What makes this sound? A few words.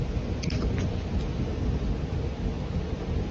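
scissors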